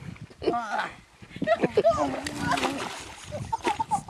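Splashing and sloshing in shallow muddy water as two people wrestle and tumble into it, mixed with their wordless cries and yelps.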